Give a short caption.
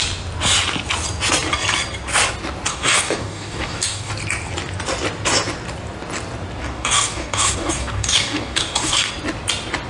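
Close-miked eating: many sharp clicks of chopsticks against a bowl, with chewing and biting in between.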